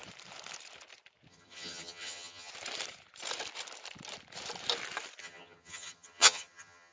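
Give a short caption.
Crinkly rustling of camping gear or packaging being handled, in irregular short bursts.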